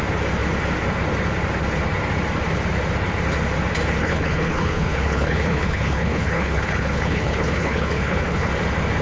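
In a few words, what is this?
rumble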